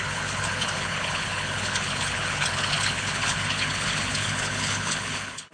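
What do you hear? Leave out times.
New Holland tractor diesel engine running, heard through several clips cut one after another.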